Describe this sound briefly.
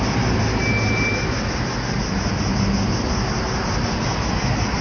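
Street traffic.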